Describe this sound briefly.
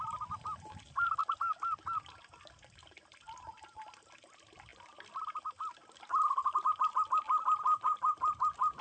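Zebra doves (perkutut) cooing.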